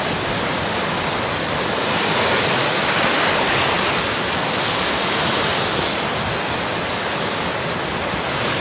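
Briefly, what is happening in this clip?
Rushing of the Orb river in full flood, fast muddy water running high over its banks: a steady, even rush.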